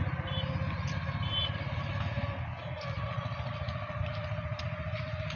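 An engine running steadily, its pitch creeping slowly upward, with three short high chirps over it.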